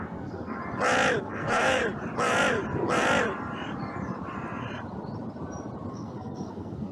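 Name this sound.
crow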